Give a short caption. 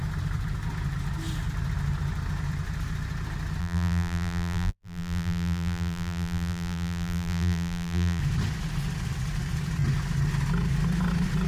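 Six-wheel dump truck diesel engines running steadily at low revs.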